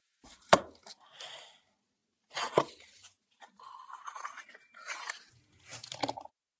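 Close-up handling sounds of snow-skin mooncakes: a sharp click about half a second in, the loudest sound, then the plastic mooncake mold pressed down with scratchy rubbing. Near the end a knife cuts through a mooncake onto a wooden board with a soft thud.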